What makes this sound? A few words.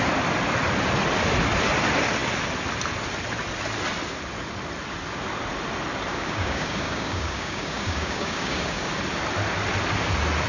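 ocean waves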